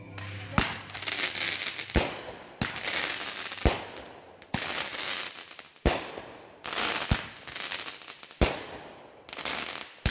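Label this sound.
fireworks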